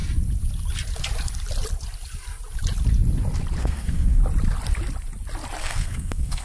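Wind rumbling on the microphone, with water sloshing and splashing at intervals as someone wades through shallow pond water.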